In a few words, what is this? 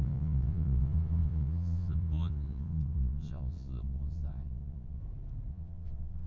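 car engine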